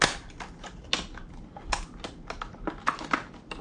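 Hard plastic square-bill crankbait being handled: irregular sharp clicks and taps, a few much louder than the rest.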